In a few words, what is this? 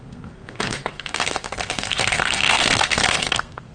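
candy wrapper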